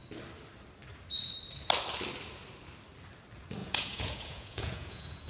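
Sneaker footfalls and jump landings on a sports-hall floor: two loud thuds about two seconds apart with lighter steps between, each echoing in the hall, and short high shoe squeaks.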